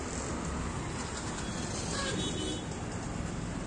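Steady city street traffic noise from passing vehicles, with a brief pitched sound about two seconds in.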